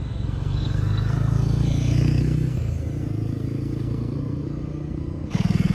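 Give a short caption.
Road vehicle engine running steadily.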